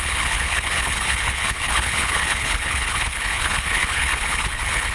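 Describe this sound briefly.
Honda car moving along the drag strip, heard through a side-mounted camera: steady wind rush and road noise over the engine, with a heavy low rumble.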